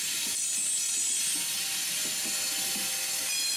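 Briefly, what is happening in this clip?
Coal train gondola cars rolling past with a steady rumble and clatter of wheels on rail.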